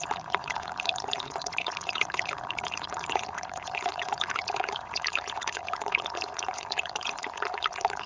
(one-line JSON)
{"title": "Source-Seine, France - Seine spring", "date": "2017-07-29 15:45:00", "description": "The Seine river is 777,6 km long. This is here the sound of the countless streamlets which nourish the river. Here the water gushes from a so small hole that it makes sounds like fittings encountering serious problems !", "latitude": "47.50", "longitude": "4.71", "altitude": "429", "timezone": "Europe/Paris"}